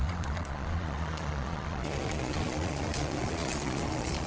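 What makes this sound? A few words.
traffic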